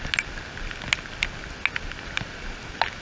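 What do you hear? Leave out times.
Rain falling on a river, a steady hiss, with irregular sharp taps of raindrops striking the camera housing close to the microphone.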